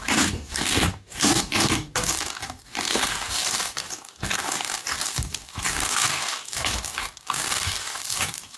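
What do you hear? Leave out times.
Bead-filled crunchy slime being squeezed and kneaded by hand, giving dense crackling and squishing.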